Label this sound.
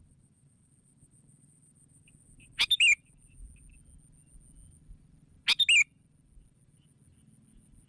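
bulbul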